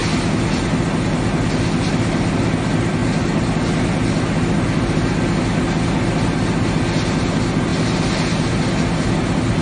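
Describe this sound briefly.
Dinglong 924 flexo folder gluer casemaker running in production: a loud, steady mechanical rumble with a constant clatter that never lets up.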